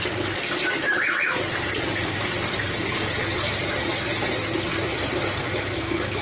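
Steady hiss like running water, with one short bird chirp about a second in.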